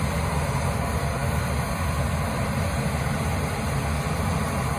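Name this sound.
engine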